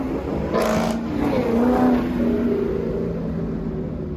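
Ford Mustang's engine revving hard as the car slides sideways past, its pitch rising and falling, with a brief harsh burst about a second in. The engine sound peaks around two seconds and then fades.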